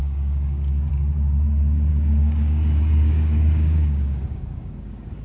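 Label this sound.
engine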